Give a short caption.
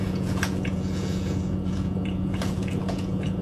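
A person chewing light, airy puffed snacks (Pringles Mingles), with faint crunches scattered through, over a steady low hum.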